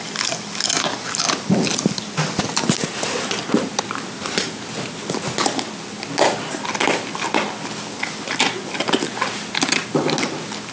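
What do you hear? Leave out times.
Dog gnawing on a hard chew treat: irregular crunching bites and clicks of teeth on the chew, some in quick runs.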